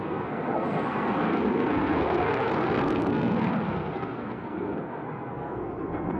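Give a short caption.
Jet noise from a Eurofighter Typhoon's twin Eurojet EJ200 turbofans at high power as the fighter pulls up and climbs.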